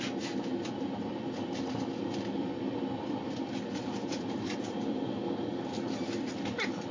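A domestic cat's sounds laid over the picture: a steady low rumble, with a brief louder cry near the end.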